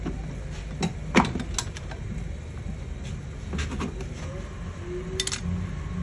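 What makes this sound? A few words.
steering column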